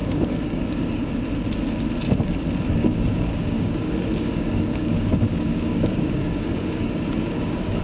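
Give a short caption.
Car driving along a wet road, heard from inside the cabin: steady engine and tyre noise, with scattered light clicks and rattles.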